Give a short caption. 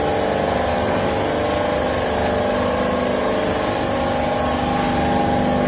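Motor-driven refrigeration compressor of an ice machine running, a steady hum of several fixed pitches over mechanical noise.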